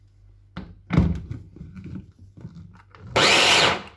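A knock about a second in, then an electric mini chopper's motor runs in a short loud burst of under a second near the end, pulsing to blend pancake batter of banana, milk and flour.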